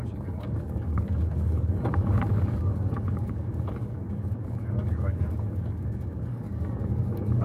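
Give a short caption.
Car cabin noise while driving: a steady low drone of engine and tyres, with scattered small clicks and knocks over it.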